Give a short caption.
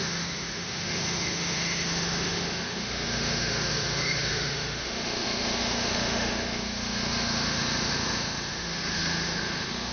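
Homemade band sawmill running, its blade cutting through a wadang log: a steady machine hum under a hissing rasp of sawing, dipping briefly several times.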